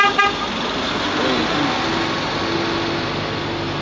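Car horn, a 2019 Ford Mustang's, giving two short chirps in quick succession right at the start, followed by a faint steady hum.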